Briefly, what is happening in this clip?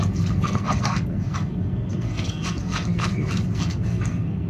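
A hand squeezing and rubbing soft ghee and vegetable shortening in a plastic bowl, kneading the fat until it melts smooth: a run of quick, irregular wet squelches and smacks. A steady low hum runs underneath.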